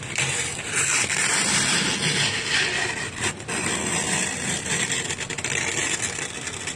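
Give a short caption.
Paper being sliced on a freshly sharpened VG-10 knife edge as a sharpness test after the diamond stone: a scratchy, rustling cut.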